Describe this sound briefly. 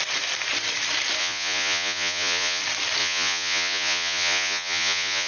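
Whole fish sizzling steadily with fine crackling on a hot double-sided grill pan, its skin glazed with sweet soy sauce.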